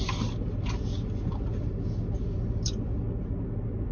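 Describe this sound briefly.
Rustling and crinkling of a cardboard takeout box and paper food packaging, a few short scratchy sounds spread through, over a steady low hum inside a car's cabin.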